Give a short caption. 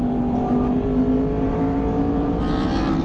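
Yamaha YZF-R1 sport bike's inline-four engine pulling under steady throttle while riding, its pitch rising slowly.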